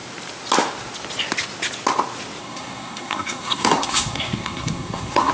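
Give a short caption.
Tennis ball struck by a racket and bouncing on a hard court.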